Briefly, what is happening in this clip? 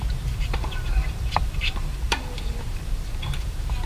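Tennis ball struck by racquets in a rally.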